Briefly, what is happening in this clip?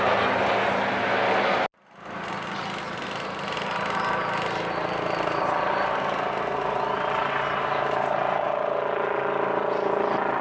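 Airbus Helicopters EC135 twin-turbine helicopter flying overhead.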